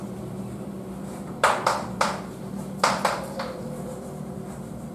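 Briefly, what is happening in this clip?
Chalk writing on a blackboard: irregular sharp taps and short strokes of the chalk as words are written, over a steady low hum.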